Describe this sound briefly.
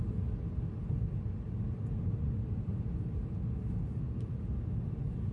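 Car driving: a steady low rumble of engine and tyre noise on the road.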